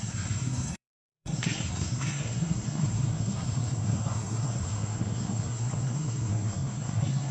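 A steady low engine hum with a thin, high steady whine over it. The sound cuts out completely for about half a second, about half a second in, then resumes unchanged.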